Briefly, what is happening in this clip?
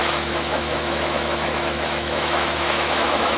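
Pressure washer running steadily, its pump humming under the hiss of the water jet spraying onto a motorcycle.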